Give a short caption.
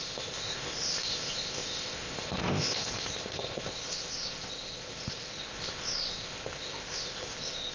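Small birds chirping and twittering over a steady outdoor background hiss.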